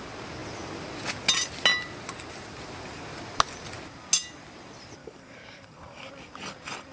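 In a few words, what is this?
food handling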